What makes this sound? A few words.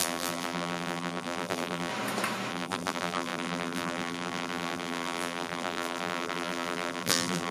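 kitchen utensils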